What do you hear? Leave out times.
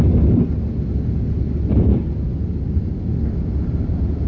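Steady cabin noise of an aircraft climbing after takeoff: engine and rushing airflow heard from inside the cabin.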